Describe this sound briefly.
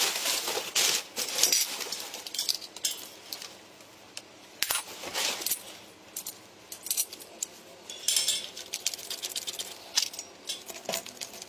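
Small brass and metal parts clinking and clattering as they are handled, with several longer stretches of paper rustling from packing paper.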